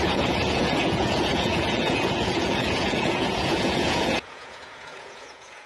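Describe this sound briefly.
Humsafar express's LHB passenger coaches passing close at speed: a loud rush of wind and rapid wheel clatter over the rails.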